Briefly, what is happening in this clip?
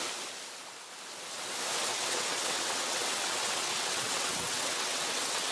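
Steady rushing of a small waterfall pouring into a rock pool.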